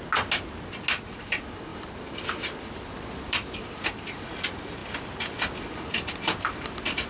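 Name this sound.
knife whittling wood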